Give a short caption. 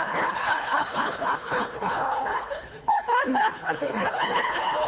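Audience laughing, many voices overlapping.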